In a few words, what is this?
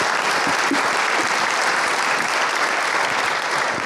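applause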